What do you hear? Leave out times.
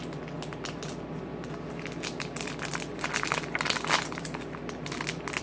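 Crinkly wrapper around a small toy being crumpled and worked open by hand: irregular crackling.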